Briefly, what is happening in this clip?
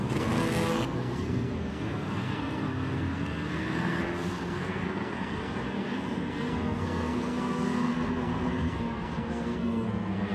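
Several banger racing cars' engines revving hard together, pitch rising and falling as they spin their wheels and shove against each other in a pile-up, with a few sharp knocks of cars hitting each other.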